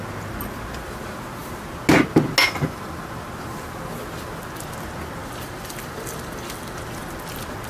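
A metal spoon or small wire whisk clinking against a glass mixing bowl, a quick run of about four clinks about one and a half seconds in, then faint whisking through thick lemon icing.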